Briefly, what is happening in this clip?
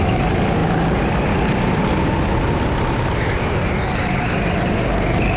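6.5 hp kart engine at race pace, heard close up from onboard. Its pitch rises and falls continuously as the throttle is worked around the lap.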